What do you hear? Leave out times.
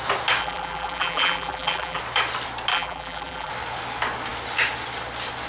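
Irregular light clicks and ticks from a CX601 benchtop milling machine's hand-cranked roller chain and sprocket drive as the crank is wound to run the head up and down.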